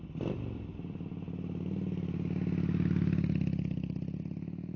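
Motorcycle engine running with an even firing pulse. It grows louder toward the middle, then eases off, and its pitch begins rising near the end as it revs up.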